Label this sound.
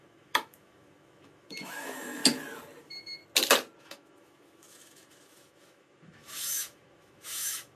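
stringing machine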